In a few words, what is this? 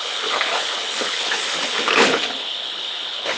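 wood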